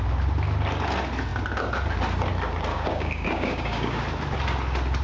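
A 4x4's engine running under way, with the crunch and crackle of tyres rolling over a rough gravel or rocky trail.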